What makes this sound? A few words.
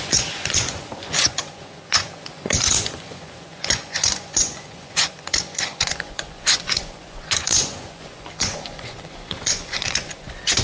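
poker chips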